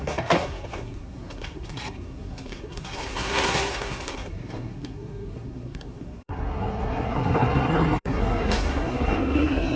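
Paper and plastic shopping bags rustling and crinkling as they are set down on a desk. About six seconds in this cuts suddenly to louder street noise with a steady low traffic rumble.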